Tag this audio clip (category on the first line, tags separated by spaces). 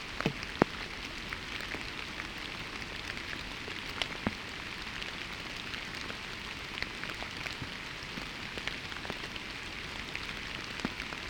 Soundscapes > Nature
sound-installation natural-soundscape nature artistic-intervention alice-holt-forest weather-data modified-soundscape raspberry-pi soundscape data-to-sound field-recording Dendrophone phenological-recording